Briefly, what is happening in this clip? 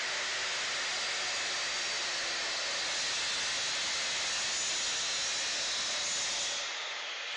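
Angle grinder cutting through a steel shelving upright: a short burst, a brief dip.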